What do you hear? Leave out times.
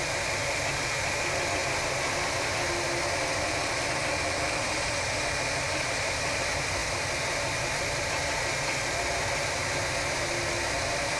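EmBlaser laser engraver running through a raster engraving pass with its 3W diode laser: a steady mechanical whir and hum at an even level, with a constant high tone.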